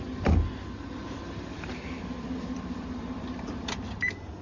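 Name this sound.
car door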